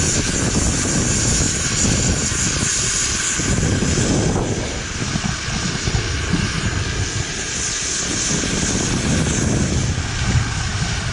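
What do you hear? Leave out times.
Strong gusting wind in a snowstorm buffeting the microphone, a rumbling roar with a steady high hiss.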